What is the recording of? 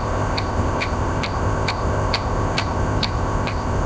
Soundscapes > Nature
Recorded that sound by myself with Recorder - H1 Essential